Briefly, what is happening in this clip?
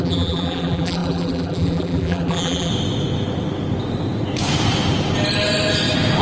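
Echoing indoor volleyball game: players' voices calling out over the hall's din, with ball thuds and short sharp squeaks from play on the wooden court.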